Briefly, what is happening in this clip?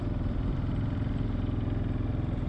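ATV engine running while being ridden across grass.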